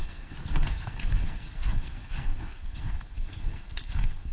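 Footsteps on loose, flat shale stones at a steady walking pace, about two steps a second, each a short knock and clatter of stone.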